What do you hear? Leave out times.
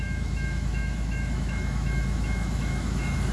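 Norfolk Southern freight train led by a GE ES44AC diesel locomotive, approaching with its engine rumble growing steadily louder.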